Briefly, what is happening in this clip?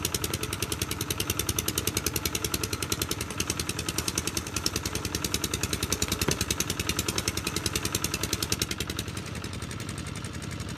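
Công nông farm truck's single-cylinder diesel engine running with an even, rapid beat.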